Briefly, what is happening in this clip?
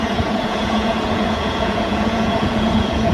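Diesel-hauled freight train passing.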